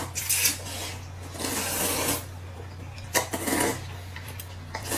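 Rice noodles being slurped from a bowl of broth in about three long, hissing pulls, over a low steady hum.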